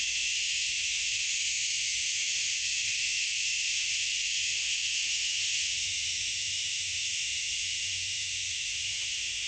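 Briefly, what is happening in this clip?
Steady, high-pitched chorus of insects throughout.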